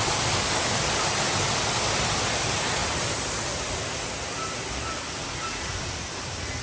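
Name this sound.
water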